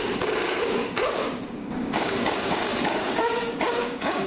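Air impact wrench firing in a quick series of short bursts, about ten in all, on the front suspension and hub fasteners.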